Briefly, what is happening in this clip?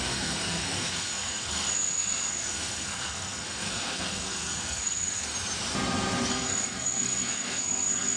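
Sheet-metal laser cutting machine at work: a steady loud rushing noise.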